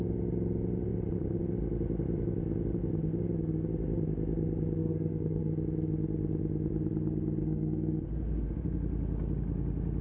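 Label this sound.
motorcycle engine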